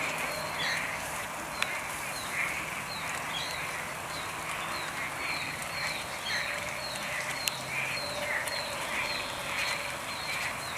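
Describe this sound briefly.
Steady rain falling on a flooded pond and garden, with animal calls over it.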